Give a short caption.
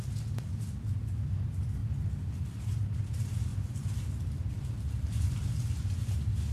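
Steady low rumbling drone, with soft, intermittent rustling of a hamburger's paper wrapper being handled.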